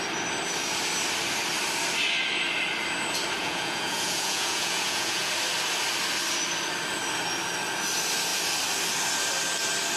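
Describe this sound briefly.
Steady factory machinery noise: a continuous mechanical hum and hiss with several steady tones, unchanged in level throughout, with a few faint high chirps now and then.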